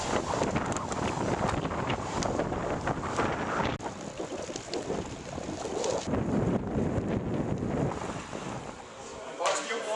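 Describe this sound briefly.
Wind noise on the microphone of a camera carried on a moving road bike.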